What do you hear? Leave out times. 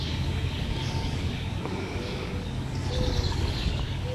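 Outdoor ambience: a steady low rumble with birds chirping on and off.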